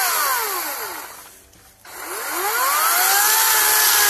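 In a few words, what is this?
chainsaw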